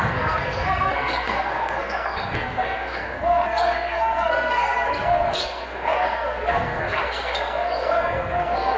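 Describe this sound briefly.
A basketball being dribbled on a gym floor, single bounces scattered through, under a steady murmur of crowd voices in a large gym.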